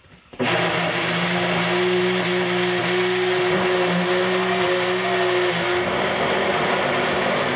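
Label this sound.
blender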